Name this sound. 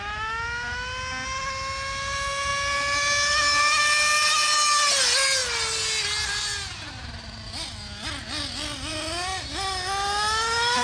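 RC car engine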